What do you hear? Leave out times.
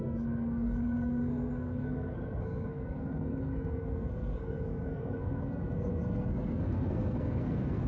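Boeing 737-8 MAX's CFM LEAP-1B engines heard from the cabin beside the wing. They give a steady idle hum with a constant drone while taxiing.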